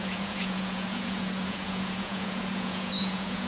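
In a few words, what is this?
bird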